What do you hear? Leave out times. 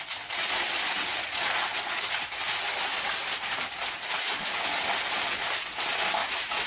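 Aluminium foil crinkling and crackling as a sheet is laid over a baking dish and its edges are crimped down by hand, a steady run of small crackles.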